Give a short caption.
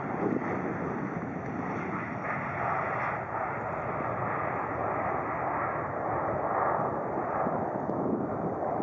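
The two rear-mounted turbofans of an Embraer ERJ-145-family regional jet running at takeoff power: a steady, loud rushing jet noise as the aircraft lifts off and climbs away, growing slowly louder.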